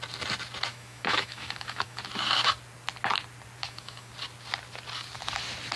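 Fingers pressing and pinching a sticky, crunchy lump of food into shape: faint, scattered crackles and clicks.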